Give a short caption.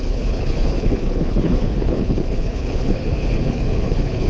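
Motorcycle engine running on the road with wind rushing past, heard from the rider's seat.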